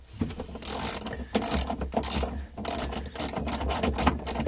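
Socket ratchet wrench clicking in quick runs of strokes as it tightens the top nut of a rear coilover shock absorber.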